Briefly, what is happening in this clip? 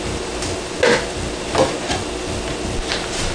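A kitchen knife tapping and knocking on a plastic cutting board. A few light taps come first.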